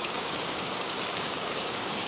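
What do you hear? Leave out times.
Steady rain falling: an even hiss flecked with the taps of countless single drops, unchanging throughout.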